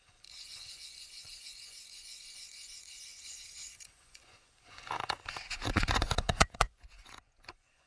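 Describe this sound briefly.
Hands handling the camera and fishing gear right at the microphone.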